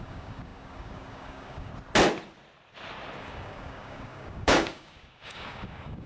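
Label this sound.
rifle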